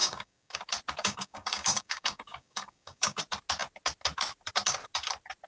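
Computer keyboard typing: a run of quick, irregular keystrokes that stops near the end.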